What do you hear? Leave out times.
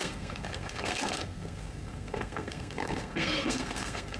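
A paper envelope being torn open and the letter inside unfolded: several short, irregular rustles and crinkles of paper.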